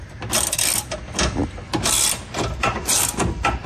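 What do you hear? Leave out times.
Ratchet wrench clicking in a series of quick, irregular strokes, backing out the 11 mm bolt at the top of the steering rack.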